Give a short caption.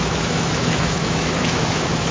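Water in a polar bear's pool splashing and running with a steady rain-like hiss over a low steady hum, as a polar bear cub swims and paddles about.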